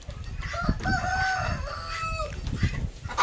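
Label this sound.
chicken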